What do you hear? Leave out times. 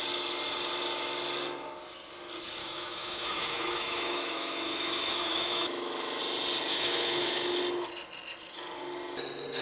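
Narrow Ashley Iles parting tool, ground with a secondary bevel as a negative rake scraper, cutting into a spinning wooden box blank on a lathe to part the lid from the base.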